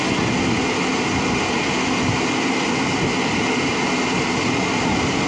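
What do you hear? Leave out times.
JCB backhoe loader's diesel engine running steadily as the machine works.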